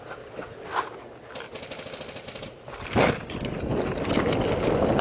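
Paintball markers firing in rapid strings of pops. From about three seconds in, a louder rough rush of movement joins them as the player runs forward across dirt with gear rattling.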